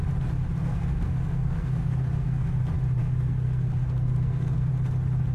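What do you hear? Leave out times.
Cadillac CTS-V V8 drone from inside the cabin, cruising at highway speed with light throttle.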